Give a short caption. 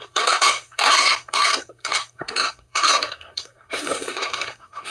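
Close-miked mouth sounds of chewing and crunching grilled samgyupsal (pork belly), in many short bites, with a faint steady low hum underneath.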